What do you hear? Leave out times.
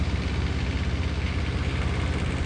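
Engine of the mastic machine rig running steadily at low speed with a constant low hum, as the trailer is pulled slowly along.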